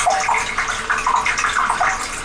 Povoa Das Leiras, Portugal, waterpipe - waterpipe
stereo microphone inside a concrete waterpipe, world listening day, recorded together with Ginte Zulyte
18 July 2012, 14:45